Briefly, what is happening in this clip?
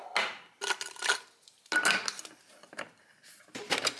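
Nespresso Vertuo coffee capsules clinking and rattling against a glass storage jar as it is handled, in several separate bursts.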